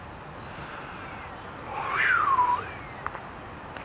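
An animal call: one cry about two seconds in that rises sharply in pitch and then falls away, over a steady background noise.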